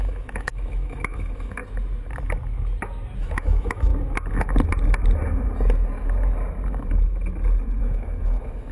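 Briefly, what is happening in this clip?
A bicycle ridden fast across a smooth indoor floor: a steady low rumble with frequent sharp rattles and knocks.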